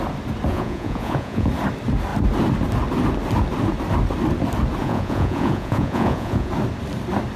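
A German Shepherd nosing and pawing a quilted throw into the gap between sofa cushions to bury an item: irregular rustling and scuffing of fabric with soft thumps.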